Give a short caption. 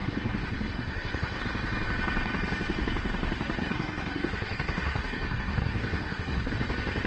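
CH-47 Chinook tandem-rotor helicopter hovering low, its rotors and turbine engines making a steady drone with a high whine over it.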